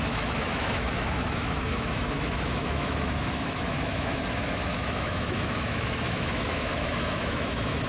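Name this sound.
bus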